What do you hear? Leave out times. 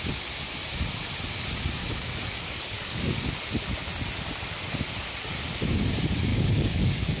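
Waterfall splashing onto rocks, a steady rushing hiss, with wind buffeting the microphone in irregular low gusts.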